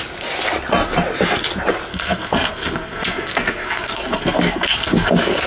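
Crunching and chewing of crispy fried pakoda, irregular and uneven, with the sharpest crunch about half a second in.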